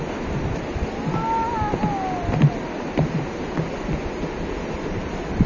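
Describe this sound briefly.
Steady rush of river water pouring over a low weir, with gusts of wind buffeting the microphone.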